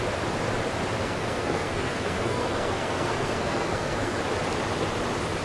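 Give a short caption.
Steady rushing of a fast-flowing stream over rapids.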